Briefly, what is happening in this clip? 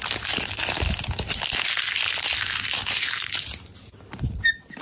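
Foil wrapper of a toy lollipop egg being picked at, crinkled and torn off by hand.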